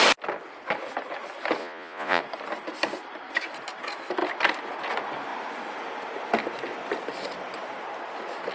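Compressed-air blowgun blasting a loud hiss that cuts off sharply about a third of a second in, having blown stray gearbox oil drops off the engine bay. After it, a run of scattered light clicks and knocks as the plastic air box parts are handled.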